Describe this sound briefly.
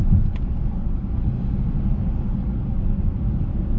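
Car driving on a city street: a steady low rumble of engine and tyre road noise, with a few faint knocks.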